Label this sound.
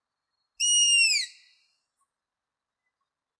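owl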